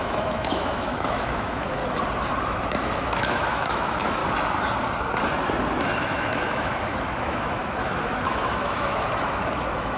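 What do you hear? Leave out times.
Pickleball paddles hitting a hard plastic ball, with irregular sharp pops from the rally and from neighbouring courts, over a steady hubbub of many voices in a large indoor hall.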